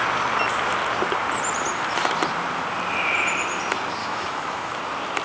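Outdoor ambience in a grassy creek bottom: a steady hiss with several short runs of high, quick chirping bird notes, each falling slightly in pitch, and a few light rustles and clicks of movement through the grass.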